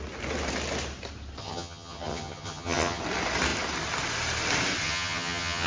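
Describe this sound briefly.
Large plastic rice bag crinkling and rustling as it is handled and opened.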